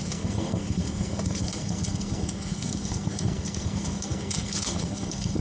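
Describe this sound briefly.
Wood fire crackling in an open fireplace: irregular sharp snaps and pops over a low rumble and a faint steady hum.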